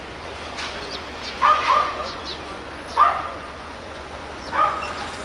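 A dog barking off-camera, loud and close: a quick double bark about one and a half seconds in, then two single barks about a second and a half apart, over steady street noise.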